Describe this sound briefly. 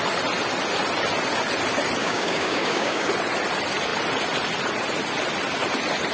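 Muddy runoff from heavy rain rushing fast along a field channel, a steady, unbroken rush of water.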